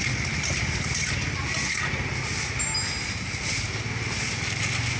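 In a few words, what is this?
engine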